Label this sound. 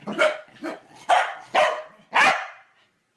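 dog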